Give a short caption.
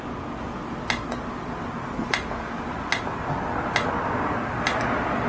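About nine short, light clicks at irregular intervals over a steady low hiss, like small plastic buttons being pressed on a wireless speaker.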